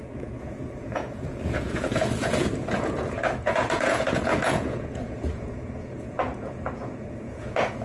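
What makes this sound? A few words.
toy dishes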